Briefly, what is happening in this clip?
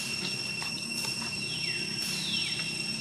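Insects trill steadily at two high, unchanging pitches.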